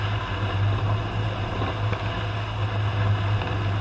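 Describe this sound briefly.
Toyota Land Cruiser on the move, its engine drone and road noise running steadily, with small swells in level.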